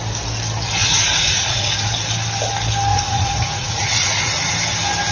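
Bitter gourd pieces frying in hot oil in a kadhai: a soft, steady sizzle that swells about a second in, as more pieces go into the pan, and again near the end.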